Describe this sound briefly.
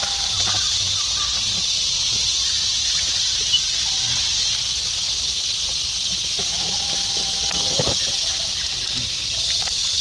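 Outdoor ambience with a steady high-pitched hiss throughout, a few short animal calls, and a handful of sharp clicks.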